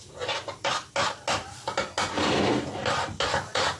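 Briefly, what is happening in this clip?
Kitchen utensils and dishes clinking and knocking as they are handled.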